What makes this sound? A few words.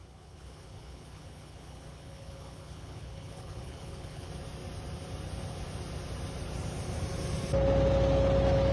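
engine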